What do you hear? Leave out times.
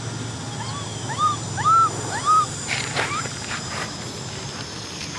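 Baby macaque crying.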